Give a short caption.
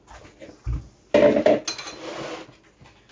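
Kitchen clatter of pots and utensils: several separate knocks and clanks.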